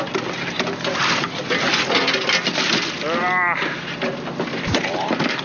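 Deck work on a crab fishing boat: hair crabs and crab pots being handled, with irregular knocks and clatter over a steady noisy background, and a brief squeal about three seconds in.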